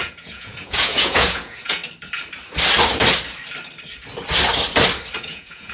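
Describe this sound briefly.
An 8-harness floor loom being woven on.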